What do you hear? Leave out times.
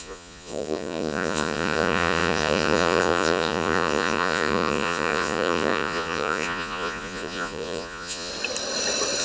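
Scuba regulator breathing heard underwater: long stretches of bubbling exhaust noise, with occasional high hissing inhalations, broken by three short quieter pauses.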